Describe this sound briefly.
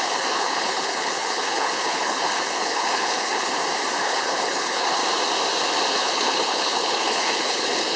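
Waterfall pouring over rock: a steady, unbroken rushing of falling water.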